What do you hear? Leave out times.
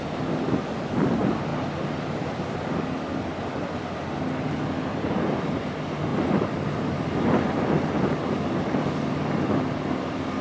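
Wind gusting on the microphone over the low, steady drone of a passing large container ship's engines.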